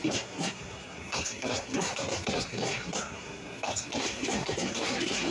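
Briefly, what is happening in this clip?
Intercity passenger train's coaches rolling past, wheels clattering and knocking irregularly on the track over a steady rumble.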